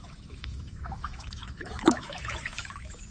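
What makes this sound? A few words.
kayak paddle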